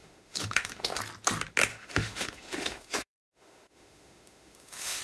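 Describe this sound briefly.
Hands squishing and kneading slime, making dense crackling and popping clicks.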